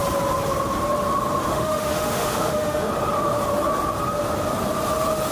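Onboard sound of the Sodebo Ultim 3 trimaran sailing at high speed: a steady whine from its appendages under water, slowly rising a little in pitch, over a continuous rush and rumble of water and wind.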